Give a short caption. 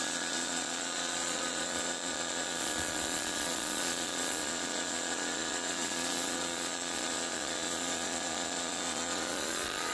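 Ryobi electric pressure washer's motor and pump running with a steady hum.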